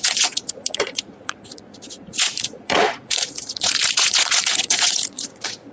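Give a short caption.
A foil trading-card pack of 2011-12 Titanium hockey cards crinkling and being torn open in the hands.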